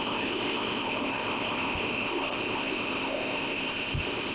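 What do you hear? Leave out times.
Bathtub tap running steadily, water pouring into the tub, with a couple of brief knocks.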